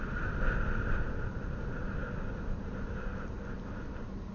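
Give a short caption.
Deep breathing close to the microphone, the breath buffeting it with a low rumble.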